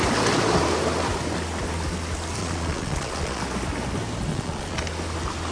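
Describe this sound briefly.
Sea waves washing and breaking against rocks at the shoreline, the surf swelling and ebbing in several rushes.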